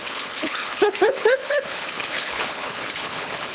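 Heavy rain pattering steadily on hard wet surfaces. About a second in, a quick run of four or five short, high-pitched rising calls rises above it.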